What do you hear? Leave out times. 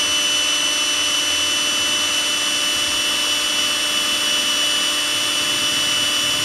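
Makita cordless drill drilling a hole into the metal of a small milling machine.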